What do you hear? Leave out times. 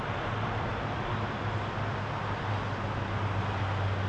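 Continuous road traffic noise with the low engine drone of heavy vehicles.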